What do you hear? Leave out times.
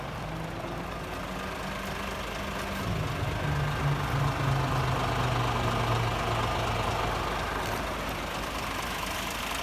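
Scania R450 truck's 13-litre straight-six diesel idling steadily.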